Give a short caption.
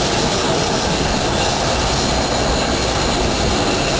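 Passenger train running along the track, heard from an open coach window: a steady, even noise of the wheels on the rails and the moving cars.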